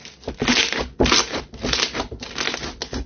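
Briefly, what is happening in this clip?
A full bead slime packed with marshmallow and foam beads being squeezed and kneaded by hand, giving a dense, irregular run of crunchy crackles and pops as the beads are pressed.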